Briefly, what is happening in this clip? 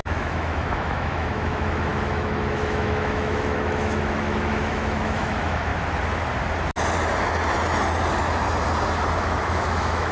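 Car driving.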